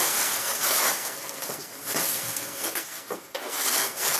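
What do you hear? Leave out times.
Heavy clear plastic wrapping being pulled up and off a bandsaw, crinkling and rustling loudly and unevenly as it is handled.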